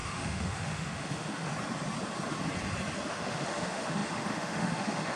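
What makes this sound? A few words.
freight train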